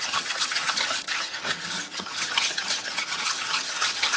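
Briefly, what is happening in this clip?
Small plastic spoon stirring and scraping a thick paste of pretzel glaze mix and water in a small plastic bowl, in quick scratchy strokes.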